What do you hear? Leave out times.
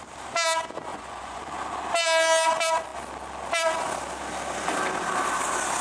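Horn of a D11H diesel-hydraulic locomotive sounding four blasts on one note, long, short, long, short.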